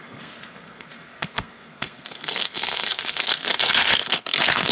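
Wrapper of a trading card pack being torn open and crinkled: a couple of faint clicks, then dense crinkling from about two seconds in.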